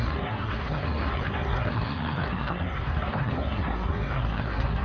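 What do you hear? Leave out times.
A stream running over rocks: a steady, even trickle and rush of water.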